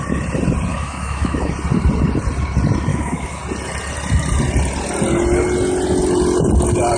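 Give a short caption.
Wind buffeting the microphone and road noise as an electric bicycle is ridden along a road.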